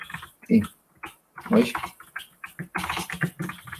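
Computer keyboard typing, a run of quick keystrokes in the second half, with a few short murmured syllables from a man's voice earlier on.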